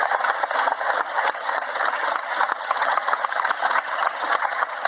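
Audience applauding: many hands clapping at once, dense and steady.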